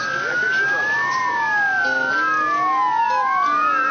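Several police boat sirens wailing at once, their pitches rising and falling out of step so the tones cross each other, with a few short steady tones about halfway through.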